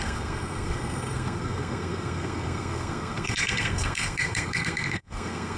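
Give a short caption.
Plastic kulfi mould lids being pressed onto a plastic mould tray.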